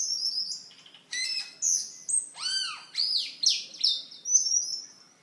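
Asian glossy starling (cucak keling) singing: a run of clear whistled notes in short phrases, many sliding sharply up or down or arching in pitch. Near the end a lower, buzzier call begins.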